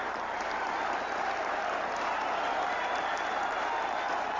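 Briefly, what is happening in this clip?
A large audience applauding steadily, with scattered voices calling out over the clapping.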